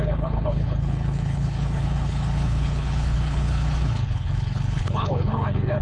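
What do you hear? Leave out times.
Motorcycle engine of a passenger tricycle (motorcycle with sidecar), heard from inside the cab, running with a steady low drone.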